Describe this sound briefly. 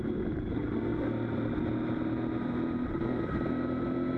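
Motorcycle engine running steadily while the bike is under way, its pitch rising and falling slightly with the throttle, recorded from a camera mounted on the bike.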